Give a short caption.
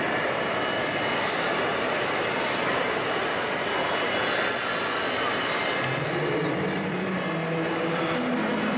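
Radio-controlled scale construction models running on a dirt course, giving a steady mechanical whirring and grinding.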